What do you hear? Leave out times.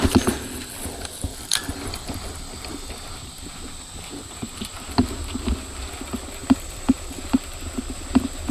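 Handling sounds of a baitcasting rod and reel in a kayak.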